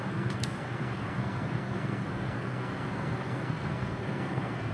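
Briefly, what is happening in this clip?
New York City Subway R142 train standing at the platform, its equipment giving a steady low drone.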